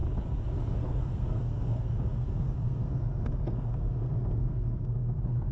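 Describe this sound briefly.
Wind buffeting the microphone of a camera on a moving bicycle: a loud, steady low rumble of rushing air with no break.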